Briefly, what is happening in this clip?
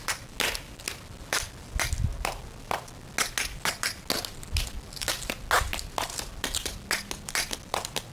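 Tap shoes dancing on concrete.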